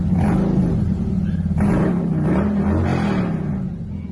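2018 Harley-Davidson Freewheeler's Milwaukee-Eight V-twin being revved several times through 4-inch DNA megaphone slip-on mufflers, with the stock catalytic converters still in place. The exhaust note rises and falls with each blip of the throttle, then eases back toward idle near the end.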